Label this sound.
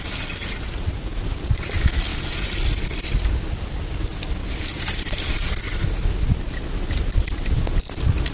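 fishing reel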